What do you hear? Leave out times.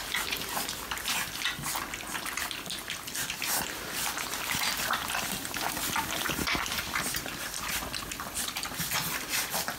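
A litter of puppies eating together from a stainless steel ring feeder: constant faint wet chewing and lapping, with many small irregular clicks and smacks.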